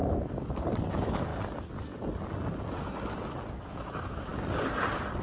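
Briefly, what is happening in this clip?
Wind buffeting the microphone during a fast downhill run, over the hiss and scrape of edges sliding on groomed snow, swelling briefly with each turn.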